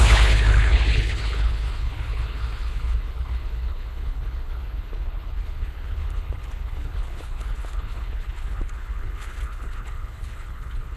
traffic sound in the winter on a wet street near a traffic light
soundmap d - social ambiences and topographic field recordings
Frankfurt, Germany, 18 June 2010, ~19:00